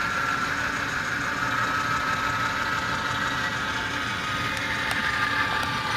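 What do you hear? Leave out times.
A Soundtraxx Tsunami sound decoder in a Kato AC4400 model locomotive plays a GE FDL-16 diesel prime mover running, through the model's small speaker as the model rolls along the track.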